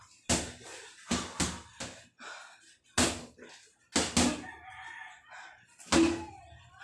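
Boxing gloves punching a hanging heavy bag: about seven loud thuds in short combinations, several landing in quick pairs, with lighter knocks between.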